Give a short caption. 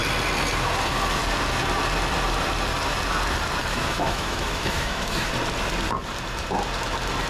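Motor-driven wood lathes running, with hand chisels cutting turned wooden bed legs as they spin: a steady machine hum under the scraping of wood being shaved, with a few short knocks.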